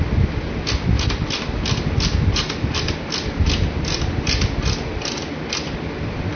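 Hand ratcheting screwdriver clicking in a quick steady run, about four to five clicks a second, as a screw is driven through a graphics card's bracket into a wooden frame. The clicking starts about half a second in and stops shortly before the end.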